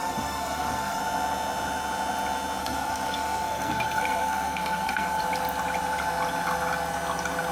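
JUlaVIE cold press juicer running with a steady hum while pressing a bag of chopped produce, juice trickling and dripping from its spout into a glass. A single sharp click about halfway through.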